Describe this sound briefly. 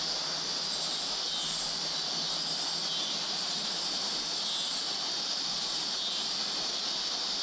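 Evening insect chorus from the riverbank.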